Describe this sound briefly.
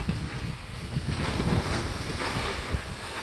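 Wind buffeting the microphone of a camera moving fast down a ski slope, over the steady hiss and scrape of sliding on packed snow.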